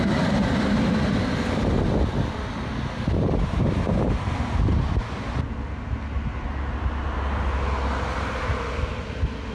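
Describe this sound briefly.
Tram and road traffic passing along a street. Early on, a pitched vehicle sound falls in pitch.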